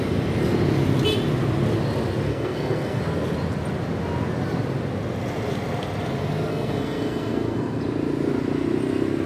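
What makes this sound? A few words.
traffic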